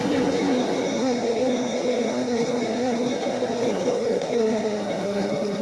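An off-road vehicle's engine running steadily along a trail, its pitch easing slowly down.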